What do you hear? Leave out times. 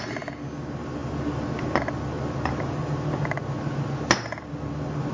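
Scattered sharp metal clicks and clinks as the sliding sheave of a Nissan RE0F10A/JF011E CVT drive pulley (variator), converted from balls to pins, is pushed and worked by hand.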